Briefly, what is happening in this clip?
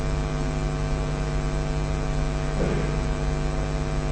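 Steady electrical mains hum, a constant low buzz with many evenly spaced overtones and no break.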